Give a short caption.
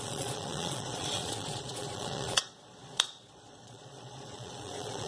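A low steady hum.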